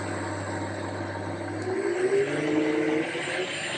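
Boxford lathe driven by an inverter-controlled variable-speed motor, spindle speeding up as the speed control is turned up. It makes a steady mechanical running noise, with a low hum that stops about two seconds in and a whine that rises in pitch after it.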